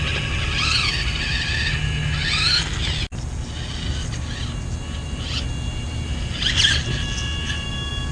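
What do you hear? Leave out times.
Songbirds chirping in several spells of quick rising and falling notes. Under them runs the faint steady whine of a micro 1/24-scale RC crawler's electric motor.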